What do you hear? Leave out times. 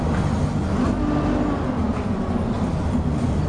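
Diesel engine of a Dennis Dart SLF bus with Alexander Enviro 200 body, heard from inside the saloon and driven hard.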